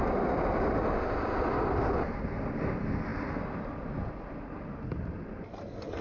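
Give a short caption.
Wind rushing over the camera microphone together with longboard wheels rolling fast on asphalt during a downhill run.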